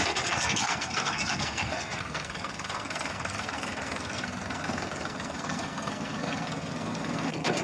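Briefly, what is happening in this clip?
Diesel engines of a tractor and other heavy machinery running steadily.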